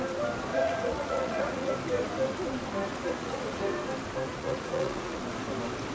Český Krumlov, Tschechische Republik - Straßenmusik
Český Krumlov, Tschechische Republik, Straßenmusik